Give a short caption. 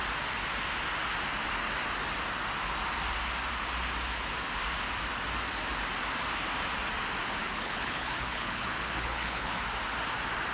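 Steady road traffic on a wet city street: tyres hissing on the rain-soaked road over a low engine rumble that swells and fades as vehicles pass.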